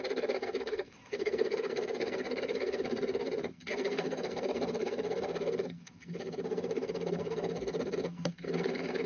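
Four-colour ballpoint pen scratching over sketchbook paper in fast back-and-forth hatching strokes, with short breaks about four times as the pen lifts.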